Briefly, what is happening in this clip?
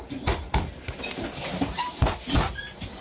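Kitchen knife chopping through raw crabs on a wooden cutting board: a run of sharp knocks.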